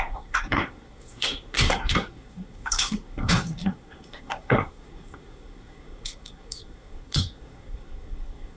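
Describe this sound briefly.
Scattered sharp clicks and soft handling noise as the iPhone XS's replacement screen is squeezed and pressed down into its frame.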